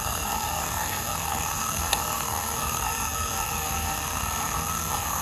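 Small electric motor of a rotating display turntable humming steadily, with one faint click about two seconds in.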